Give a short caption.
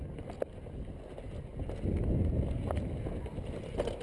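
Yeti mountain bike rolling fast down a dirt singletrack: tyre roar on earth and stones mixed with wind rumbling on the chest-mounted microphone, with occasional sharp knocks from the bike.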